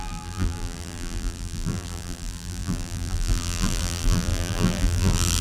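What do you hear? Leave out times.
Steam locomotive working hard as it pulls away.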